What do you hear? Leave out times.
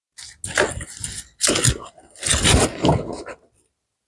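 Channel-lock pliers working a spring hose clamp onto a coolant hose: several short bursts of metal scraping and clicking.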